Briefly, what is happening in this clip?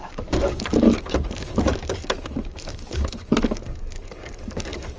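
Rustling and clicking as a Sony double-DIN car radio, still wrapped in its plastic bag, is worked back into the truck's dash opening with its wiring harness behind it. Scattered small clicks.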